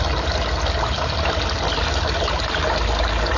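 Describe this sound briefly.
Water trickling steadily from a waterfall filter into a small cement fish tank.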